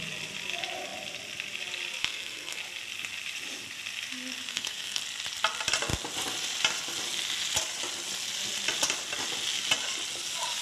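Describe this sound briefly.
Food sizzling in hot oil in a wok, a steady hiss throughout. A spatula scrapes and clicks against the pan as the food is stirred, in irregular clusters.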